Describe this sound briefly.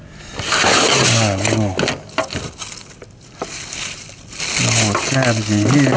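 A large kitchen knife chopping a head of cabbage on a wooden cutting board: irregular sharp cuts and knocks on the board with crisp crunching of the leaves.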